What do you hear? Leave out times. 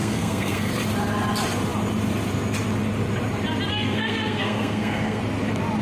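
Outdoor football match on artificial turf: players shouting to each other, and a few sharp kicks of the ball, over a steady low hum.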